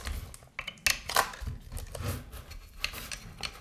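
Handling noise from a Samsung U28E590D monitor stand's plastic and metal parts being worked with a screwdriver: a few short hard clicks and knocks, the sharpest about a second in.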